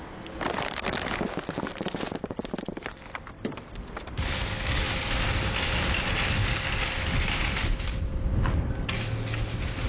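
Wire shopping cart rattling and clattering as it rolls over pavement, heard from a camera riding in the basket. About four and a half seconds in, the clatter gives way to a steady outdoor rush of wind or traffic noise.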